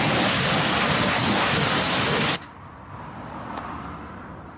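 Pressure washer jet spraying a car's alloy wheel: a loud steady hiss of water that cuts off suddenly about two and a half seconds in.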